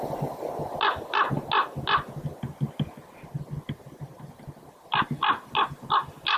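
Common raven calling in flight with short, harsh 'cra' calls: a run of four about a second in, then another run of five near the end, about three calls a second.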